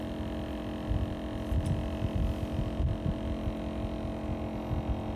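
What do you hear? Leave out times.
A steady hum with several fixed tones, from a powered bench tool running. Frequent soft, irregular low thuds and knocks from handling sound under it.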